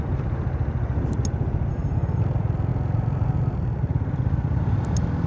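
Wind buffeting a phone's microphone on a moving motorcycle: a steady low rumble with road and vehicle noise under it.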